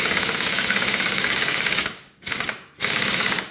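Impact wrench hammering on a gearbox shaft nut to break it loose: one long burst of about two seconds, then two short bursts, stopping a little before the end.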